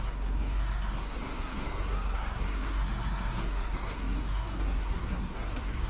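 Heavy rain falling steadily, an even hiss with a low rumble underneath.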